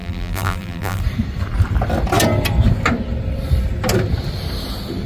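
Car hood being unlatched and raised on a Chevrolet Monte Carlo SS: several metal clicks and clanks, the loudest about two seconds in with a short ring, and a brief falling squeak about four seconds in.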